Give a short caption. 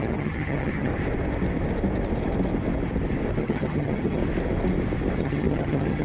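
Steady wind rush buffeting the microphone of a camera riding on a road bike at racing speed, with no clear ticks or other breaks.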